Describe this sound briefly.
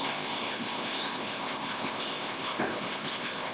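Steam-powered line-shaft machine shop running: a small steam engine driving overhead line shafts and flat belts that turn lathes and a drill press. A steady mechanical whir and hiss with faint, irregular ticks.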